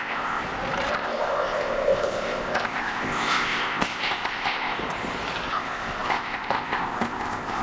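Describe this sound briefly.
Ice hockey skates scraping and carving on the ice, with sharp clacks of sticks and pucks scattered throughout, in a large empty arena.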